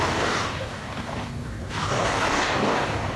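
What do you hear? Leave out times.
Waves and wind noise on the microphone.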